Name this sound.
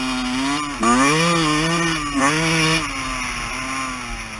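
motorcycle engine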